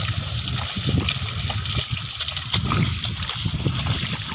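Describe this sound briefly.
Bullocks' hooves and a plough splashing and sloshing through the water and mud of a flooded field as the pair pull the plough, in uneven repeated surges.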